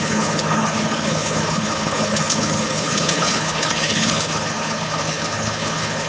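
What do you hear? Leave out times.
Kubota compact tractor's diesel engine running steadily under load, driving a rear-mounted PTO rotary mower as it cuts through overgrown grass and brush.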